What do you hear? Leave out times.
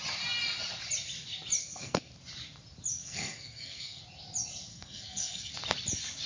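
Small birds chirping over quiet rural background noise.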